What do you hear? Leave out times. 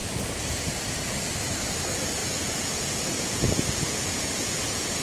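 Steady rush of creek water flowing over rocks.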